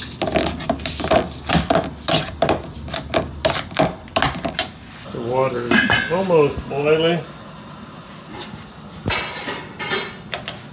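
Hand potato masher knocking against a stainless steel pot while mashing boiled potatoes, a quick run of sharp knocks at about three a second for four seconds or so.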